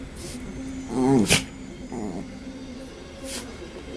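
Small dogs play-fighting: a wavering growl that falls in pitch about a second in, cut off by a sharp click, then a shorter falling growl. A brief scuffing noise comes near the end.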